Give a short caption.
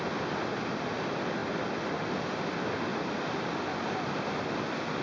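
Steady rush of a river's whitewater rapid churning around a raft surfing in the hole.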